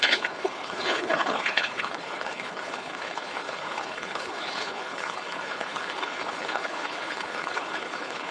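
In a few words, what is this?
Dutch oven lid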